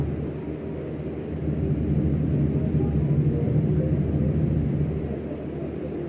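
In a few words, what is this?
hum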